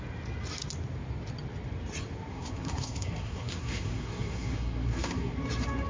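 Feet scuffing and crunching on dry leaf litter during a kung fu form, in short irregular crackles as he steps, pivots and drops into stances, over a steady low background rumble.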